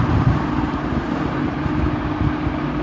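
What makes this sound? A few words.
background noise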